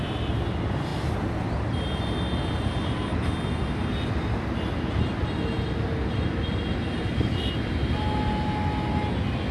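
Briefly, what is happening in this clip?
Steady urban road traffic noise with many short vehicle horn toots scattered throughout, some overlapping.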